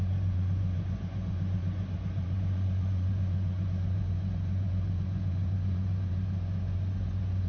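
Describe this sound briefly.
Diesel multiple-unit train's engines running with a steady low hum as the train moves slowly along the platform.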